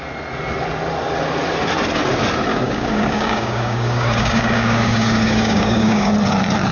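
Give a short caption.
Rally cars driven flat out on a tarmac special stage, the engine note climbing and dropping again and again through gear changes and corners as each car approaches, passes and pulls away.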